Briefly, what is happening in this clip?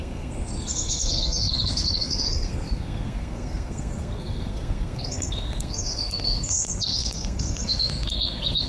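Songbirds chirping and singing on and off, in short high phrases, over a steady low background rumble.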